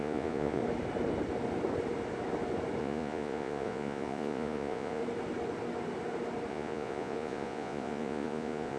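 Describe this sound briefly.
SRT high-speed train (KTX-Sancheon-type power car) humming steadily at a standstill.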